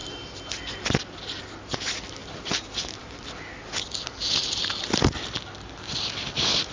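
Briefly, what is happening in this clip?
Hands braiding long hair: soft rustles of the strands.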